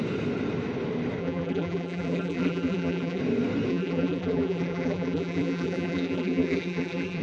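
PKP Intercity passenger coaches rolling past along the platform: a loud, steady rumble of steel wheels on the rails, without a break.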